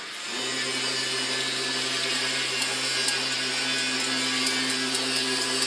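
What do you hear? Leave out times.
Automatic chain link fence machine running: a steady electric motor hum with fast clicking and rattling from the weaving mechanism.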